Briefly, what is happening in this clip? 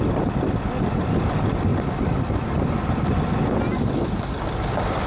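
A vehicle's engine and tyres rumbling as it drives slowly along a dirt road.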